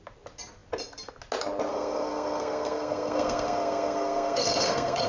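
A few clicks and knocks, then an immersion blender starts about a second in and runs steadily, its pitch rising slightly about halfway through, as it mixes egg yolk and mustard in a measuring cup. Near the end a louder, hissy churning joins the motor.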